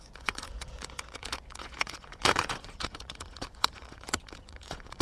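Plastic soft-bait packet crinkling as it is handled and opened to take out a bait, in irregular crackles with one louder rustle about two and a half seconds in.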